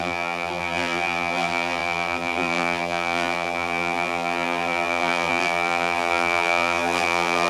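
Class 20 diesel-electric locomotive approaching slowly, its English Electric diesel engine running with a steady high whistle over the engine noise, growing louder as it draws near.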